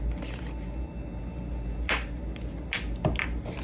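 A deck of tarot cards being picked up and handled over a stone tabletop, with a few sharp taps and clicks in the second half, under a low steady hum.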